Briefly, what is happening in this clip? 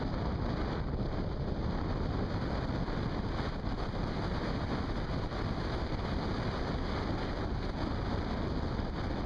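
Steady wind noise on the microphone mixed with the running and road noise of a motorcycle riding along at speed.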